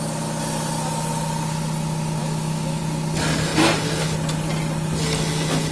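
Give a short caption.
Pneumatic needle seeder at work: a steady machine hum.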